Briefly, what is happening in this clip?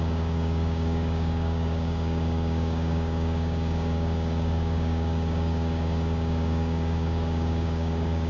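Cessna 172's piston engine and propeller running steadily in level cruise, a constant low drone heard inside the cabin.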